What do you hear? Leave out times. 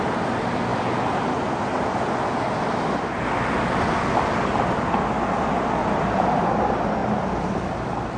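Road traffic.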